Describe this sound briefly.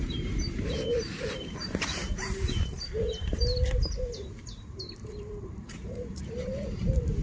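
A bird cooing in a low phrase, over and over.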